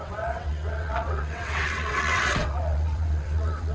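A short hissing, sliding sweep followed by a sharp metal click about two and a half seconds in: a Moryde Safe-T-Rail entry safety rail on an RV door swinging out and latching into place. Faint voices underneath.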